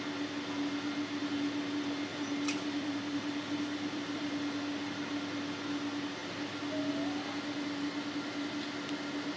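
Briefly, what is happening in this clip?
Cabin noise inside a jet airliner taxiing after landing: a steady hiss with one steady drone.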